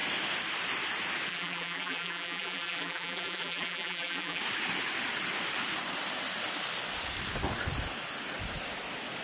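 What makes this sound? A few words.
waterfall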